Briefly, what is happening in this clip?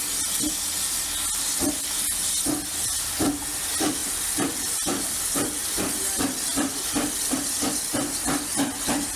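Steam locomotive working an autocoach train.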